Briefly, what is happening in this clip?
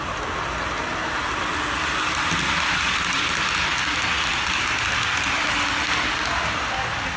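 Model freight train running past close by.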